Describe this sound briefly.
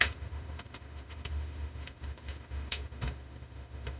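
Plastic clips of a Dell Inspiron 14z laptop's case snapping loose as a pry tool is worked along the seam between the top and bottom halves.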